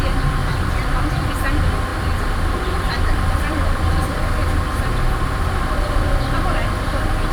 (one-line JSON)
{"title": "新屋福興宮, Taoyuan City - In the square of the temple", "date": "2017-09-21 10:58:00", "description": "In the square of the temple, Bird call, Tourists, Hot weather, Binaural recordings, Sony PCM D100+ Soundman OKM II", "latitude": "24.94", "longitude": "120.99", "altitude": "9", "timezone": "Asia/Taipei"}